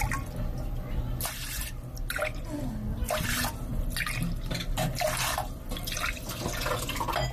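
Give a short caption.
Water being measured out with a drinking glass.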